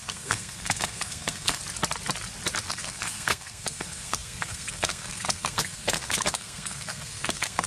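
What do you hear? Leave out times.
Close-up eating sounds of a man chewing steamed climbing perch: many irregular sharp clicks and smacks of chewing, over a steady low background noise.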